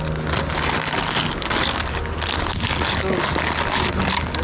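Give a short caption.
Thin plastic bag crinkling and rustling as it is handled and opened by hand.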